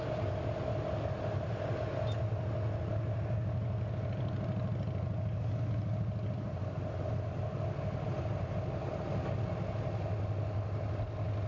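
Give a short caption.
A motor vehicle engine running steadily: a constant low drone with a mid-pitched hum above it.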